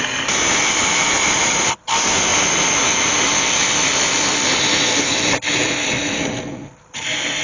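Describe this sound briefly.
Gouge cutting into the inside of a spinning sycamore glue-up bowl on a wood lathe, hollowing it out: a loud continuous hiss of shavings peeling off the wood.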